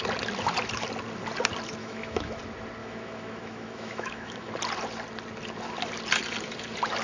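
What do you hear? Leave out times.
River water lapping and trickling close by.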